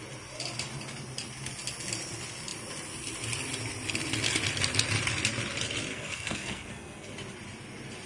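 A model train running on the layout's track: the whir of its small electric motor with quick clicks of the wheels over the rail joints. It grows louder as the train passes close by, about three and a half to five and a half seconds in, then drops away about six and a half seconds in.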